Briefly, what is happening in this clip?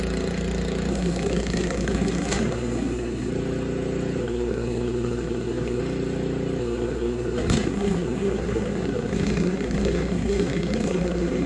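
Two-stage gas snowblower engine running steadily while it clears and throws snow, growing louder as the machine comes closer.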